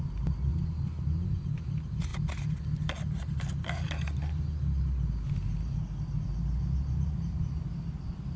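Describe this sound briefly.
Outdoor ambience: a constant low wind rumble on the microphone under a steady high insect trill.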